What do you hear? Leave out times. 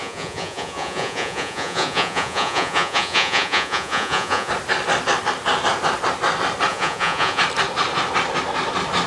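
Small industrial steam locomotive working toward the listener, its exhaust chuffing in a steady, rapid beat with steam hiss, growing steadily louder as it approaches.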